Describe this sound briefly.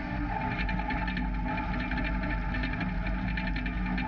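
John Deere 850J crawler dozer's diesel engine running steadily under load as the machine pushes dirt with its blade.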